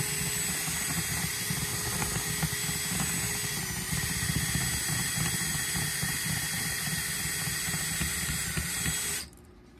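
Cordless drill with a 9/64-inch bit drilling out a rivet in a metal power-supply case. The bit is worked at an angle while the rivet spins with it, so the head is worn away rather than cut cleanly. The drill runs steadily and then stops abruptly about nine seconds in.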